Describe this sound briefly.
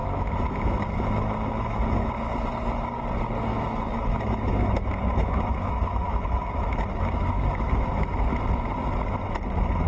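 Racing kart engine running hard on track, its revs rising and falling through the corners, with heavy wind buffeting on the camera microphone.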